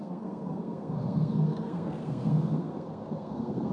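Steady low rumbling background noise with no clear source, and a faint click about one and a half seconds in.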